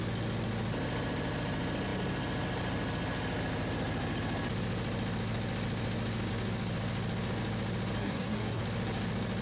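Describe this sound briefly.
Boat engine running steadily at a constant speed.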